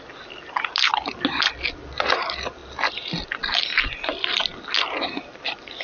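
A person chewing crispy fried meat: irregular crunches and crackles that start about half a second in and thin out near the end.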